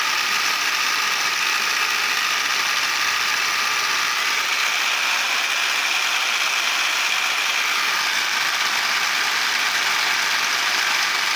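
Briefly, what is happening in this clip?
Electric saw running steadily at medium speed, used as a paint shaker to shake a paint jar clamped in a bar clamp on its blade, with a faint steady whine over an even buzz. The footage is sped up fourfold.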